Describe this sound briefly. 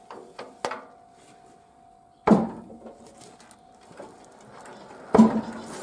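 Yanmar SS11C diesel engine on a walk-behind tiller being hand-cranked. A few metallic clanks and knocks come first.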